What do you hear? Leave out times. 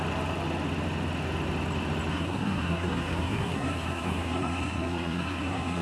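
Steady low mechanical hum, like a running motor, that holds even and unchanging throughout.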